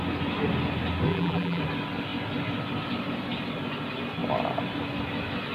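Steady low background hum of the room, with a brief faint higher sound about four and a half seconds in.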